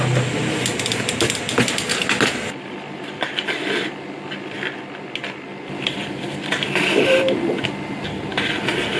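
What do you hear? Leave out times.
Sharp clicks and scrapes of a small hand blade trimming leather on a cutting mat.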